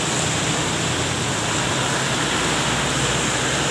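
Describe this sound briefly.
A river in flood: fast, muddy floodwater rushing and churning in a steady loud wash of noise.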